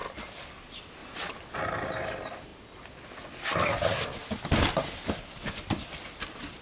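Young dogs playing tug-of-war with a rope toy: rough growls and scuffling around one and a half and three and a half seconds in, and one sharp thump about four and a half seconds in that is the loudest sound.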